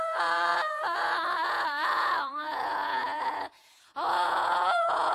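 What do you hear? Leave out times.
Solo female voice singing in an avant-garde, extended-vocal style: wavering, cry-like held notes with quick pitch wobbles and sliding yelps.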